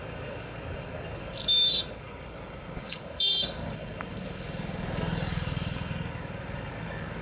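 Kubota MU5502 tractor's diesel engine running steadily at a distance as its rotavator churns a flooded paddy, swelling a little about four and a half seconds in. Two short, loud, high-pitched beeps cut in, about one and a half and three seconds in.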